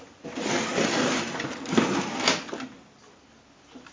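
Handling noise on a hi-fi unit's metal cabinet: rubbing and scraping for about two seconds, with two sharp clicks near the end of it.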